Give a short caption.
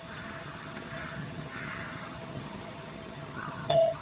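Crows cawing now and then over a low rumble of wind on the microphone.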